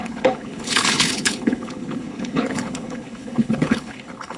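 Cooked chickpeas tipped from a pan into a big pot of thick herb soup, with a wet splash about a second in, then a metal utensil stirring the soup with a few light clicks and knocks.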